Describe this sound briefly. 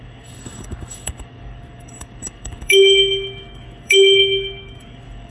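Computer keyboard typing in light scattered clicks.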